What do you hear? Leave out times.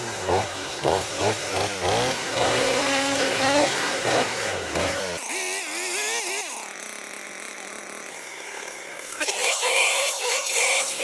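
Stihl 250 two-stroke chainsaw with a dime-tip carving bar cutting into a cedar blank, revving up and down over and over.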